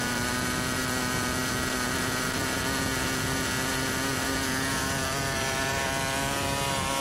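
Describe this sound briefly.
1947 Foster .29 model aircraft engine, a rotary-valve two-stroke converted from spark to glow ignition, running at speed on a test stand with a 9x6 propeller, as a steady loud buzz.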